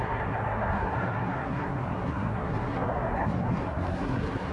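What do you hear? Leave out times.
Airbus A320 jet engines whining and rumbling on approach and touchdown.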